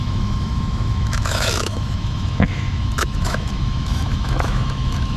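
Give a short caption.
Hands working on the underside of an upturned Outcast 8S RC car's chassis.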